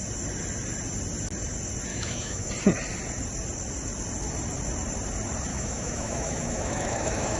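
Crickets chirping steadily, with one brief sliding sound about two and a half seconds in.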